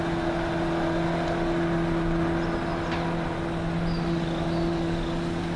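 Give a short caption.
Yamaha 115 Enduro two-stroke outboard motor running at low speed as the boat pulls away from the dock.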